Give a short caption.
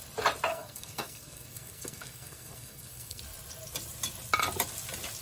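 Sliced carrots and bell peppers sizzling in hot oil in a metal pot, being lightly fried, while a spatula stirs them and scrapes and knocks against the pot.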